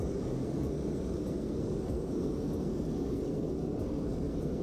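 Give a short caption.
Loud, steady low rumble of vehicle noise, with no breaks or distinct hits.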